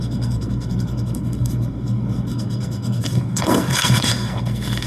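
Pen scribbling rapidly on paper as a circle on a savings-challenge sheet is coloured in. About three and a half seconds in, a louder rustle and crinkle follows as the clear plastic pouch of a cash binder is handled.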